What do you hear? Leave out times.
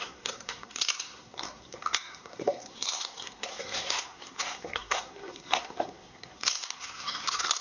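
Tortilla chips dipped in salsa being bitten and chewed: a dense, uneven run of crisp crunches and wet chewing sounds.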